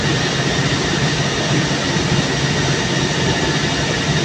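Steady low mechanical hum with a constant noisy hiss over it, unchanging throughout: continuous machinery or ventilation drone in the background.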